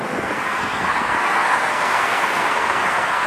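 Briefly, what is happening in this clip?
Steady hiss and hum of road traffic, with no single vehicle standing out.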